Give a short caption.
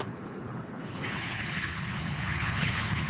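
Jet airliner in flight: a steady rush of engine and air noise.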